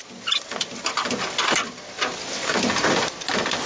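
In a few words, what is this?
angle grinder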